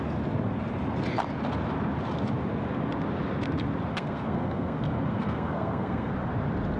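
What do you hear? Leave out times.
Metal shopping cart rolling across asphalt.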